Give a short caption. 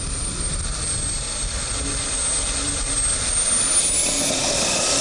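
Small model turboprop turbine engines of two RC Pilatus PC-21s running at taxi power with a high steady whine over the spinning propellers.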